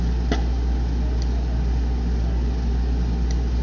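Steady low hum of background equipment noise under the recording, with a few faint, short clicks such as mouse clicks.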